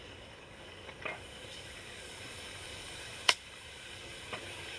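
Marinated beef short ribs sizzling as they are laid on a hot griddle over a wood fire, with metal tongs clicking a few times; the sharpest click comes about three and a half seconds in.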